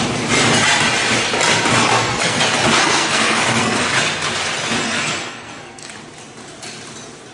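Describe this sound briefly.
Floor scraper machine driving its blade under ceramic tile on a concrete slab: a loud, crackling scrape of tile breaking loose.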